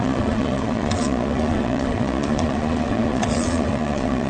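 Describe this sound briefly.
Steady machine hum with a constant low tone, with a few faint clicks scattered through it.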